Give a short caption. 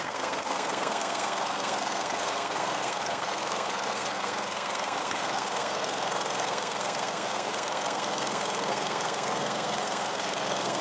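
Hirth F33 single-cylinder two-stroke engine of a MiniMax ultralight idling steadily on the ground.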